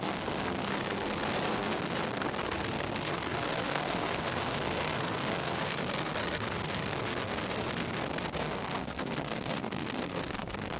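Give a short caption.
Steady rush of wind over a motorcycle-mounted microphone.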